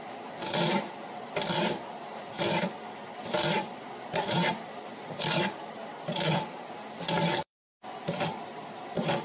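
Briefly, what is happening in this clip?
Boiled ears of sweet corn pushed along a corn cutter's blade, shaving the kernels into a pan.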